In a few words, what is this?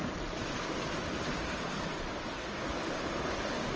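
wind and surf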